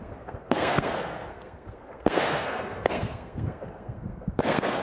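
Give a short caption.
NICO Rhino 16-shot category F2 firework cake firing its shots in a steady series.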